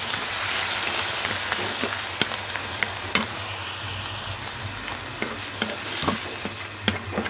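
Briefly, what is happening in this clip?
Balay shells, vegetables and ground meat sizzling in a hot wok while being stir-fried.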